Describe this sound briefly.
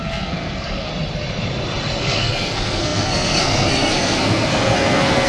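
Jet airliner on landing approach, its engine noise growing louder as it draws near, with a faint whine slowly falling in pitch.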